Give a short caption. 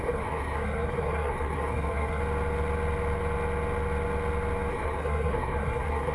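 Ultralight aircraft's engine and propeller running at a steady cruise: a constant drone that holds one pitch, with air rushing over the camera's microphone.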